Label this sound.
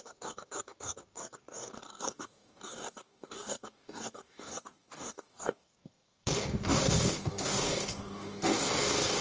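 scissors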